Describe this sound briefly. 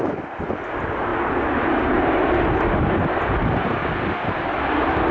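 Ryanair Boeing 737's jet engines at high thrust as it rolls down a wet runway on its takeoff run.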